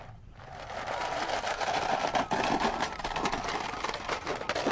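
Toy truck being pushed along, its plastic wheels rolling and rattling with many small clicks and knocks.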